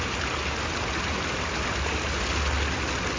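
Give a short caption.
Small pond fountain jets splashing steadily into the water, a continuous even hiss.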